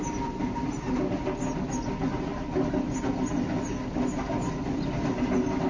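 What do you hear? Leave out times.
Steady mechanical drone of a running machine, a continuous rumble with a low hum.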